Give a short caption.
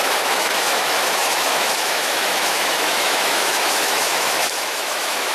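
East Lyn River rushing and tumbling over boulders and rapids: a steady, loud roar of white water, shifting suddenly in loudness a few times.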